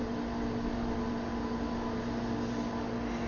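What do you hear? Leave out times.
A steady hum made of several constant tones over a low rumble, from something electrical or mechanical running in the workshop.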